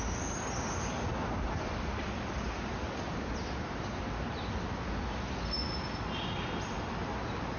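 New York City subway train rolling away along elevated steel tracks: a steady low rumble, with a few faint high chirps over it.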